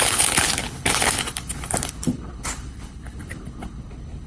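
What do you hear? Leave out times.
Foil wrapper of a trading-card pack being torn open and crinkled.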